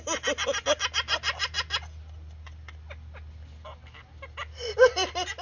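A quick run of laughter, about eight rapid pulses a second for roughly two seconds, with a shorter burst of laughing near the end, over a steady low hum.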